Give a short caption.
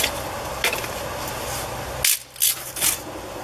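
Dry sticks being snapped by hand: a series of sharp cracks, single and in quick clusters, over a steady low background.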